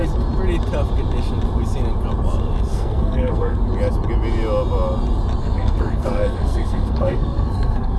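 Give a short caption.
Steady low road and engine noise inside a moving car's cabin, with quiet voices talking under it.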